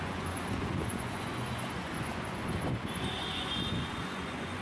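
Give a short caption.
City street traffic: cars passing on a busy avenue, a steady hum of engines and tyres that swells and fades as vehicles go by.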